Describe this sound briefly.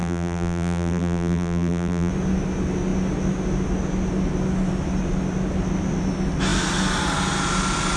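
Small handheld rotary polisher running steadily as it polishes the car's painted door panel, a steady motor hum with a faint whine whose pitch shifts slightly as the speed changes.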